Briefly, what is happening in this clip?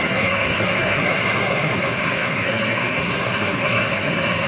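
Airbus A320's IAE V2500 turbofan engines running at idle while the airliner taxis, a steady high-pitched whine over an even rushing noise.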